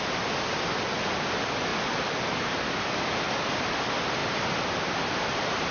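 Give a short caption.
The Bourne river in spate rushing through its gorge: a loud, steady rush of white water from a flash flood.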